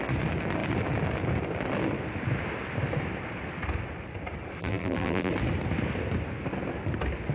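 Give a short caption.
Aerial fireworks bursting in a dense, continuous barrage of booms and crackles.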